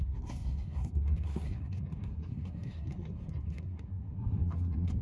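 Biting into and chewing a Whopper burger: small wet clicks and soft crunches of bun and lettuce, with the paper wrapper crackling, over a steady low rumble.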